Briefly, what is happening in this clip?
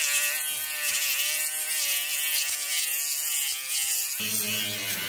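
A few sharp ratchet clicks as a ratchet strap is cinched tight.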